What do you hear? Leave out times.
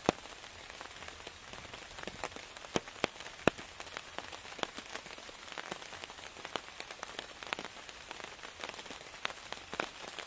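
Steady rain falling on a tent: an even hiss with many loud, irregular taps of single drops striking close by.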